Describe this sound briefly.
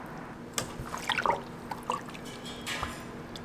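A clear liquid is poured into a stainless steel pan of sauces and spices, with a quick run of about six sharp taps just before it. A single loud knock and some clatters follow, over a steady low hum.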